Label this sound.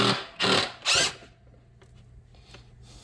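impact wrench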